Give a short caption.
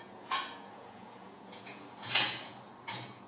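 Dishwasher being opened and loaded: the door dropping open, the wire racks rattling as they are pulled out, and glass bowls set into the upper rack, giving irregular clatters, knocks and clinks of glass on metal wire.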